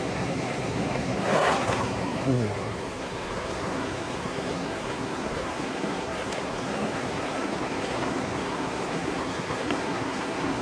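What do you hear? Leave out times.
Small mountain stream flowing, a steady rush of moving water.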